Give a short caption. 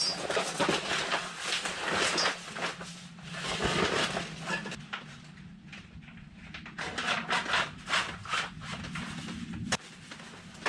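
A folding camp cot being handled and set up: bursts of fabric rustling with scattered clicks and knocks from the frame.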